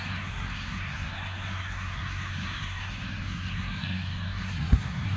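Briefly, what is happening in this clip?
John Deere 5405 tractor's engine running steadily under load while pulling a disc harrow across the field, heard at a distance as an even low hum.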